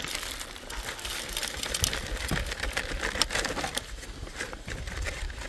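Dry soil being shaken through a wire-mesh sieve: a steady hiss of falling grit with many small clicks as pebbles and grains strike the mesh and the metal pot below.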